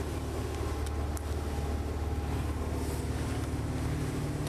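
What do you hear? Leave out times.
Cabin cruiser's engine running steadily as the boat moves across open water, with wind and water noise.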